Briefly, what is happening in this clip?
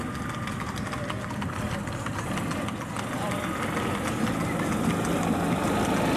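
Gaited horses' hooves clopping on a paved road.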